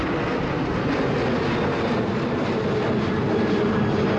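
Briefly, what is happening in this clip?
Boeing 737 airliner taking off.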